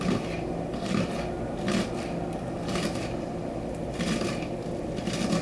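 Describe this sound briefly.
Kitchen knife chopping scallions on a wooden cutting board.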